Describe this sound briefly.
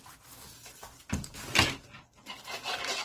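Chicken Tramper Ultralight Gear nylon mesh water bottle sleeves being handled and turned in the hands: irregular rustling and scraping of mesh and webbing, coming in several short spells.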